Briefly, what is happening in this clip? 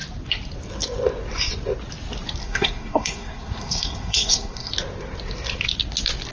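Close-miked chewing and biting of butter-garlic prawns, a steady run of short, sharp wet clicks and crackles in the mouth.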